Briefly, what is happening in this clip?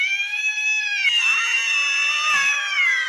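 Female cat in heat yowling during mating.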